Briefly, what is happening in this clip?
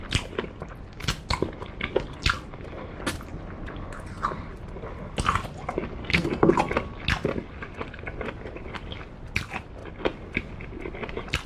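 Close-miked chewing of oven-baked chicken drumstick meat, with irregular wet clicks and smacks of the mouth.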